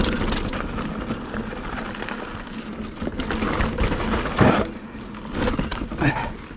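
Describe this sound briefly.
Mountain bike rolling over a loose dirt and rock trail: a steady rush of tyre noise and wind.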